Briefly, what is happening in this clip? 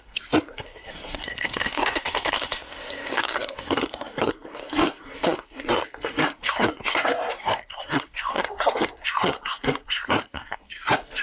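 Close-up crunching and chewing of powdery freezer frost: a dense, continuous run of small, crisp crunches as mouthfuls of the soft frost are bitten off and chewed.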